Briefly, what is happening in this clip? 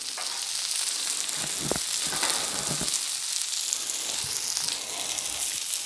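Brussels sprouts sizzling in bacon grease on a Blackstone steel flat-top griddle, a steady frying hiss. A few knocks and scrapes of a metal scraper on the griddle are heard as the sprouts are pushed into a pile.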